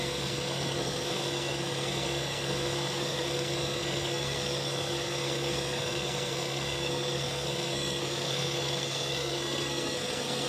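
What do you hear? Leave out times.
Terra-Gator self-propelled slurry applicator's diesel engine running steadily up close.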